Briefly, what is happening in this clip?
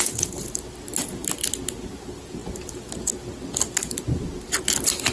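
Paper and clear plastic wrap being handled while a handmade cardstock box is opened and emptied. Irregular rustling and crinkling, with light taps and clicks of card.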